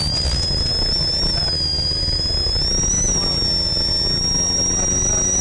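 Ford Sierra RS Cosworth's turbocharged four-cylinder engine running under load, heard from inside the cabin, with a high turbo whistle that rises and falls with engine speed.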